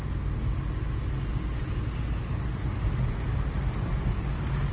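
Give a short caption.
Steady running noise of a car driving, heard from inside the cabin: engine, tyres and wind blending into a constant low rumble.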